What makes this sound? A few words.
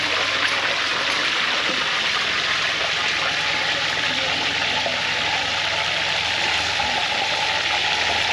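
running water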